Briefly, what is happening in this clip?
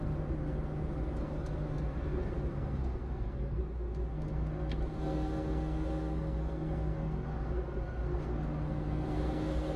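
Mercedes-AMG A 45's turbocharged 2.0-litre four-cylinder running hard at high track speed, heard from inside the cabin over steady tyre and wind noise. The engine note rises in long pulls and breaks off at gear changes as the car shifts down from sixth to fourth.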